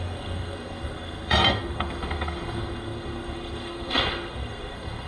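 Steel automatic-transmission parts being handled: one sharp metallic clank about one and a half seconds in with a faint ringing after it, then a softer clink a little after four seconds, over a steady low shop hum.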